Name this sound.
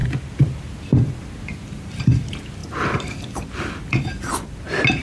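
spoon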